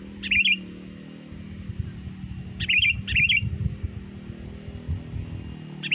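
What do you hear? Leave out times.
Sooty-headed bulbul (kutilang) calling to rivals.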